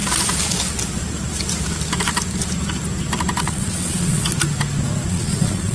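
Dry leaf litter crackling and rustling in scattered light clicks as a baby macaque picks through it with its hands, with one louder click about four seconds in.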